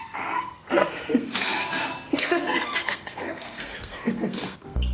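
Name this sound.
dog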